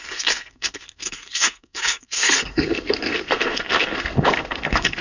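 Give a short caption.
Close-miked eating sounds: crunching bites into sauced fried chicken and chewing, with black bean noodles eaten from chopsticks, coming in irregular clusters with short pauses.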